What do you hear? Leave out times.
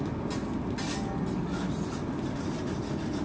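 Metal spatula scraping and chopping on a steel hibachi griddle as egg is worked.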